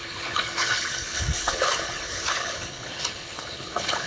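A metal spoon knocking and scraping against a steel cooking pot as marinated chicken pieces are stirred, a few sharp clinks roughly a second apart over a faint hiss.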